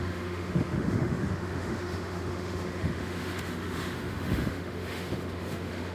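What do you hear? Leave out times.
Engine of heavy cable-pulling machinery running steadily, with a few faint knocks.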